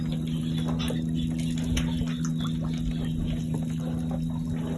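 Water lapping with small irregular splashes and ticks at the surface over fish swimming just below, over a steady low hum.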